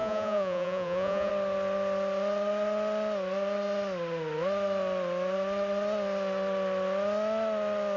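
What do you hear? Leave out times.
FPV racing drone's brushless motors and propellers whining steadily.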